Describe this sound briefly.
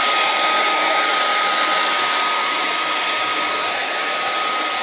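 Handheld hair dryer blowing steadily.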